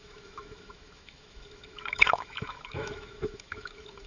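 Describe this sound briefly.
Underwater water noise picked up by a camera held below the surface while snorkeling: irregular knocks, crackles and gurgles from the swimmer's movement and the water, over a steady low hum.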